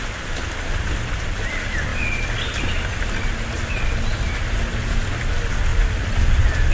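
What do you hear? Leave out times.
Steady rain falling on a roof, with a low rumble underneath and scattered drops.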